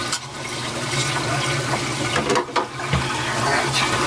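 Aquarium water running steadily with a low pump hum under it. About halfway through come two sharp clicks and a dull knock as the algae scrubber screen is worked into its plastic box.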